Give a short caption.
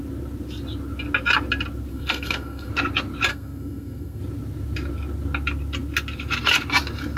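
Scattered small plastic clicks and taps as the circuit board and casing of a Siemens Landis termination module are handled and the board is pushed back into the casing, over a faint steady hum.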